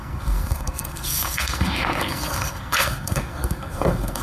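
Pages of a paper test book being turned and the book handled: paper rustling with several short sharp clicks, the loudest about three seconds in.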